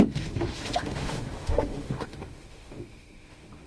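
A largemouth bass being landed into a small boat: a sharp knock against the boat near the start, then irregular knocking and rustling as the fish and gear are handled.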